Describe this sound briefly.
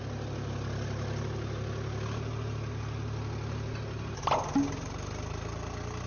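Tractor engine sound.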